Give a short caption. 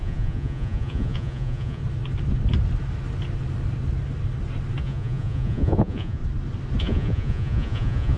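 Scattered wooden knocks and thuds from a homemade plywood-and-2x4 pickup ramp being handled at the tailgate, over a steady low rumble.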